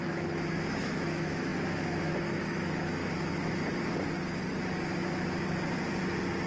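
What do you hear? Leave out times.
Heavy diesel engine of a multi-deck Amazon riverboat running steadily under way at speed, a loud low hum with water rushing along the hull.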